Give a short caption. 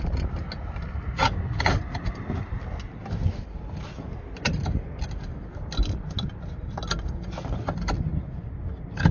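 A metal valley clip clicking and scraping against concrete roof tiles as it is worked into the tile joint and pushed up to hook both tiles, in many short irregular clicks over a steady low rumble.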